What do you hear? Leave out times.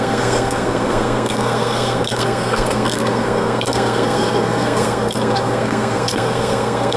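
Close-up chewing of a battered fried onion ring: scattered crisp crunches and mouth clicks, over a steady low hum.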